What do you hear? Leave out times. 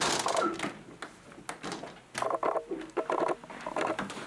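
Doors being handled: a balcony door being closed and a brass door knob and latch being worked, giving a string of short clicks, knocks and rubs with small gaps between.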